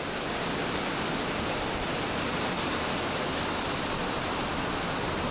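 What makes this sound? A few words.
wind and car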